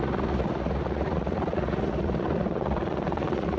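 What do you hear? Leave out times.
Helicopter hovering overhead, its rotor blades beating in a rapid steady chop over a constant engine hum.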